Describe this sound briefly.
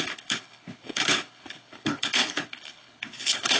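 Footsteps of someone in boots climbing a staircase.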